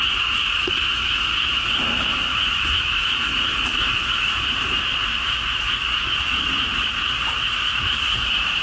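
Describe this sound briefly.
A steady chorus of frogs calling throughout.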